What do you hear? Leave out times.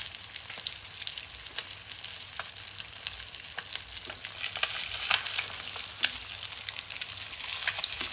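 Whole fish shallow-frying in hot oil in a nonstick pan: a steady sizzle with crackling and small pops.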